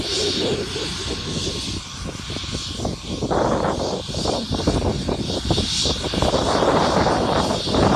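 Twin-engine helicopter running on the ground with its rotor turning: a steady high turbine whine over loud rushing rotor noise that dips briefly and then swells again.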